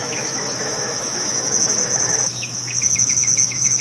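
Crickets chirping in a steady high-pitched trill, joined about two-thirds through by a rapid run of short repeated chirps.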